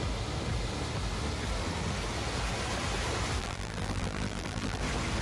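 4x4 vehicle driving on a dirt trail: a steady low engine and tyre rumble under a loud rush of road and wind noise.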